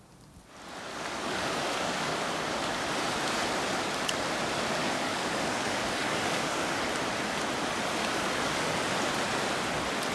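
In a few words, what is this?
river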